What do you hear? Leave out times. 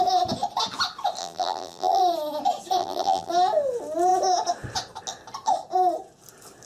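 A baby laughing in long runs of high-pitched laughs.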